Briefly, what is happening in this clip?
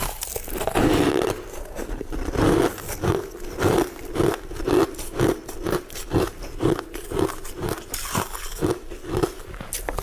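Refrozen ice being bitten and chewed right at a clip-on microphone.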